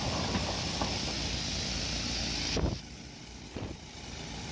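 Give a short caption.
Hyundai 215 hydraulic excavator's diesel engine running as the machine works, with louder surges now and then.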